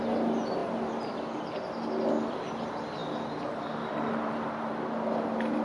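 A motor engine humming steadily, coming in suddenly just after the start, with a few faint bird chirps above it.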